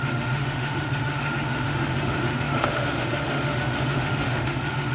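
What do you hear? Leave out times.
Hardinge TFB-H super-precision toolroom lathe running under power with its carriage power feed engaged.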